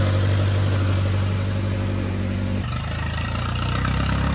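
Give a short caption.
1927 Farmall Regular tractor's four-cylinder engine running as the tractor is driven, its pitch rising and falling as it moves. The engine's carburetor mixture has just been fine-tuned for a smoother run.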